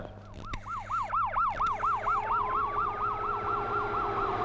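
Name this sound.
siren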